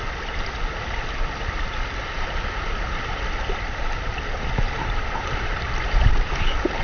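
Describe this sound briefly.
River water flowing steadily around the wading angler, a constant rush of current over a shallow riffle.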